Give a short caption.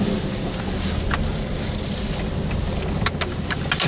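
Steady low hum inside a moving car's cabin.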